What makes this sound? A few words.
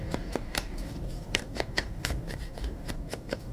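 ink blending tool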